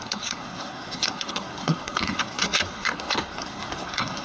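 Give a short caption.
Bolt action of an SDM 98-K .22 LR rifle, a Mauser 98 copy, being worked by hand.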